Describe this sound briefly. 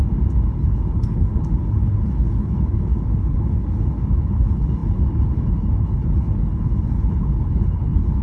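Steady low rumble of a Boeing 737-800's CFM56-7B engines and airflow heard inside the cabin, on approach with the flaps extended, with a faint steady tone running above it.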